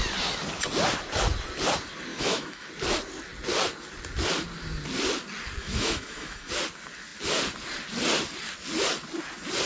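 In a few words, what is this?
fishing reel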